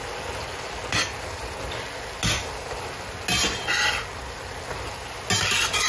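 Slotted spatula stirring spinach in a stainless steel skillet, striking and scraping the pan in a few sharp clinks, the loudest about two seconds in, with a cluster near the end. A low steady sizzle from the frying greens runs underneath.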